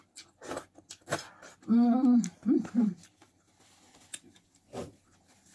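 Eating sounds at a plate: a few sharp mouth clicks and smacks, then a short two-part vocal murmur about two seconds in, then soft rustling of a paper tissue being crumpled as hands are wiped.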